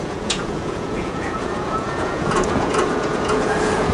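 Graphtec vinyl cutting plotter running a test cut: a faint motor whine that rises and falls in short strokes as the carriage and media move, with a light click about half a second in.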